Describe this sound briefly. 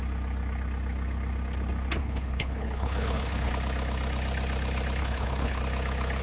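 Toyota 2C-T 2.0-litre four-cylinder turbo-diesel idling steadily with a diesel clatter.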